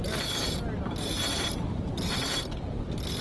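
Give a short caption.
Sailboat cabin-top winch ratcheting as the mainsail halyard is hauled in around its drum.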